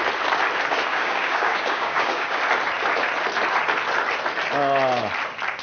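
Audience applauding, dying away near the end, with one voice heard briefly over it just before it fades.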